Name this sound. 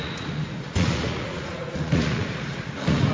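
basketball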